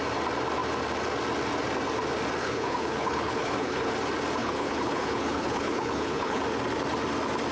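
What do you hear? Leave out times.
Small air-cooled engine of a hydraulic power pack running steadily, driving the pump for the excavator's hydraulics.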